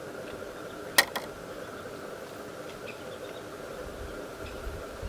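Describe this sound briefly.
Steady faint insect hum with tiny high chirps.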